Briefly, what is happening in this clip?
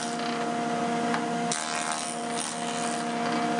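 A 6-inch jointer starts up and runs with a steady motor hum while its newly bladed cutterhead planes the edge of a board in several passes, each cut adding a harsh, noisy rasp.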